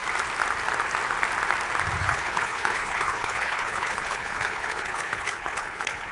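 Audience applauding: a steady patter of many clapping hands that dies away near the end.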